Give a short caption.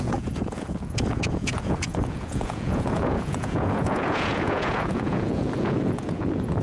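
An event horse's hooves beating on turf in a fast, continuous rhythm at the gallop, heard close up from the rider's helmet.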